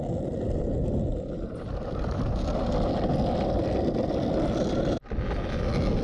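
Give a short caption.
Loud, steady rumbling and scraping noise from movement outdoors on a paved path.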